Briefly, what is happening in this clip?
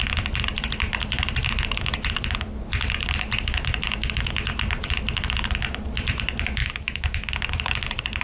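Mechanical keyboard sound test: a 75% custom mechanical keyboard typed on steadily, a fast, continuous run of key clacks.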